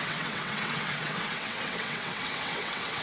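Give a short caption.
N gauge Dapol Class 52 'Western' model diesel locomotive running on the layout: a steady whirring hiss from the small motor and wheels on the track.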